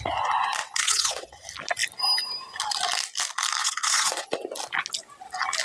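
Close-miked crunching of a dahi puri: the crisp, hollow puri shell cracks as it is bitten near the start, then is chewed in irregular crunches.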